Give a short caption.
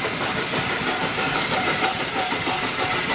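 Steam tank locomotive working hard as it pulls a train of carriages away, its exhaust beats quickening as it gathers speed over a constant hiss of steam.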